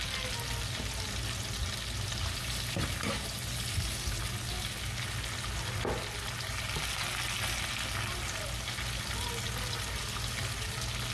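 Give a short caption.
Sliced onions sizzling in liquid in a frying pan, a steady frying hiss with a few sharp clicks scattered through.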